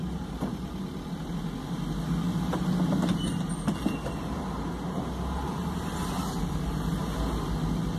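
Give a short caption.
A car's engine and road noise heard from inside the cabin while driving in city traffic: a steady low hum.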